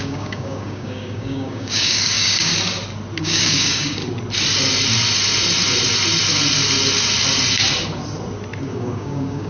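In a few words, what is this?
toy motor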